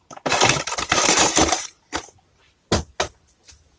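Cardboard lamp packaging handled and cleared off a bench, a rustling scrape lasting about a second and a half, followed by four separate light knocks.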